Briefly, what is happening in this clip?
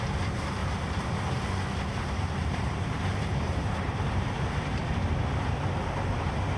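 John Deere 318 garden tractor's two-cylinder Onan engine running steadily, now starting and running after its ignition was repaired.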